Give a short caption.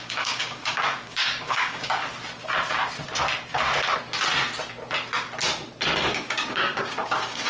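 Plastic blister packaging and its cardboard backing being pulled and torn open by hand.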